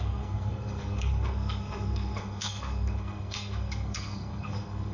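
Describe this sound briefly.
Eating sounds: irregular sharp clicks of chopsticks and a metal spoon against dishes, mixed with the crunch of crisp cucumber being chewed.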